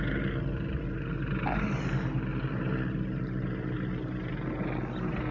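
Airplane flying overhead, a steady drone with a low rumble.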